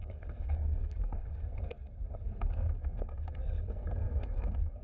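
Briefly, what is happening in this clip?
Cyclocross bike ridden fast over bumpy, muddy grass, heard from a handlebar-mounted camera: a loud, steady rumble of wind and tyre noise, with frequent small rattles and knocks from the rough ground.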